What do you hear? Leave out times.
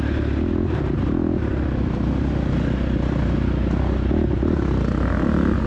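Dirt bike engine, heard from on board, revving up and down as the rider works the throttle along a wooded trail.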